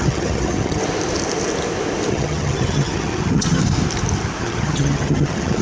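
Close-up chewing of crispy fried chicken: a few soft, muffled bursts about three and a half seconds in and again near five seconds. A steady low room hum runs underneath.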